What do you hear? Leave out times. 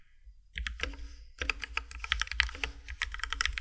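Ducky One 2 SF mechanical keyboard fitted with Krytox 205g0-lubed Kailh Pro Burgundy linear switches, a foam liner and stabilizer pads, typed on in quick runs of keystrokes.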